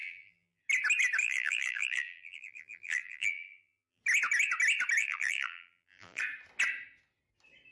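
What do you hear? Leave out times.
Yellow-vented bulbul (trucukan) singing.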